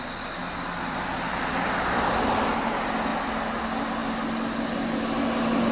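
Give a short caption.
Fire apparatus passing on the road with engine and tyre noise that swells and fades.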